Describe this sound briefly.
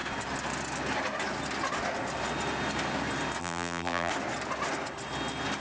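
Turf harvester at work: its engine running steadily under a continuous crackling clatter from the cutting head, conveyor and stacking gear as sod is cut and carried up, with a faint steady high whine.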